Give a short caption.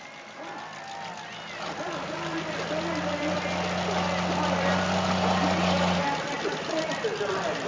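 Modified John Deere super stock pulling tractor's engine revving up.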